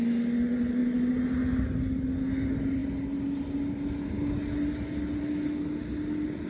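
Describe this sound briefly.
AS350 Squirrel helicopter starting up: the turbine's high whine climbs steadily in pitch while a lower hum rises and grows louder as the engine and rotor spool up, over a steady rumble.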